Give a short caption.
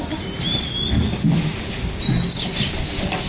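Village-yard ambience.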